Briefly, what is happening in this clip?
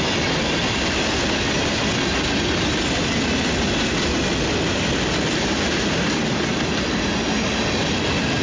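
Freight cars rolling past close by: a steady, unbroken noise of steel wheels running on the rails.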